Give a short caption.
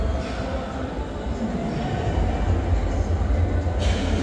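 Busy gym room noise.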